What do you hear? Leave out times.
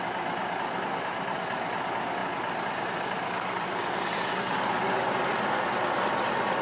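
Ford L8000 rollback truck's 7.8-litre turbo diesel running steadily.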